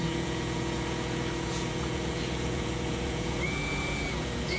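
Cordless drill spinning a drill-powered water pump, starting up right at the beginning and running steadily with a whine, its pitch changing about three and a half seconds in; water pours from the hose into a plastic jug.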